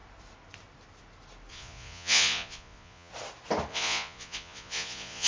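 Small objects being handled: several short rustling, clicking bursts, with a brief creak about three and a half seconds in.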